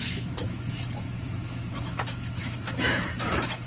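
Steady low electrical hum inside a tram car standing at a stop, with a few faint scattered clicks.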